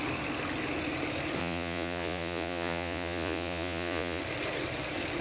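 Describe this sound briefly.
Steady rumbling noise from a dye vat being heated to near the boil, about 95 degrees, with hot steam rising off the dye liquor.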